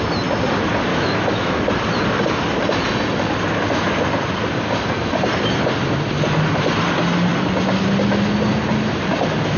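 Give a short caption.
Freight train cars (covered hoppers and tank cars) rolling steadily through a road crossing: a continuous rumble with wheels clacking over the crossing and rail joints.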